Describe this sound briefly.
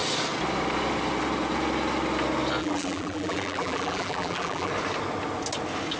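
A snowplough truck running along a snowy road, heard from inside the cab as a steady low engine and road hum, with a few faint, irregular clicks and rattles.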